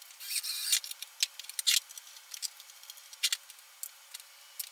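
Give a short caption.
Irregular hand-handling noises at a workbench: sharp clicks, knocks and brief scrapes of plastic parts and small tools as a plastic electrical enclosure is assembled and its lid closed. Several longer rustling clusters stand out among the single clicks.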